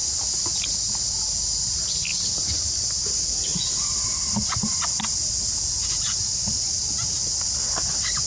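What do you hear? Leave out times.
Steady, high-pitched drone of insects, with scattered faint clicks.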